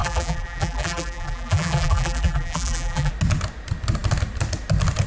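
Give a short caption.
Computer keyboard typing: a quick, irregular run of keystrokes.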